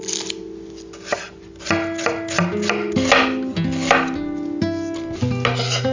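A chef's knife slicing a red onion on a wooden cutting board: sharp knife strikes against the board, few at first, then two or three a second from about two seconds in.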